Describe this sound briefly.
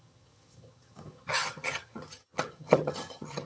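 Kitchen knife slicing small gherkins on a cutting board.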